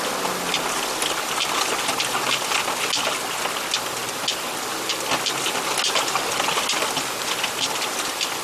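Tyres of a 4x4 crawling slowly over a rough gravel track, with small stones crunching and popping out from under them in irregular sharp clicks. The engine is barely heard.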